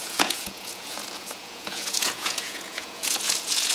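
Cardboard packaging being handled, with a few sharp knocks in the first second and sliding rustle as the inner tray comes out of its sleeve. About three seconds in, plastic bubble wrap around the device starts crinkling.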